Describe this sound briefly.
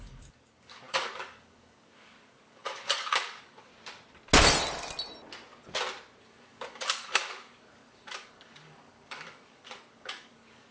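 Repeated sharp shots from a Nerf Maverick blaster, mixed with crashes and clangs of things in the house being hit and broken, several with a short ringing tone after the hit. Four much louder crashes stand out among many smaller hits.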